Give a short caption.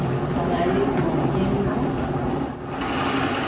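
Countertop blender motor running loud and steady, grinding soaked stale corn tortillas into a coarse meal while the tamper pushes them down onto the blades.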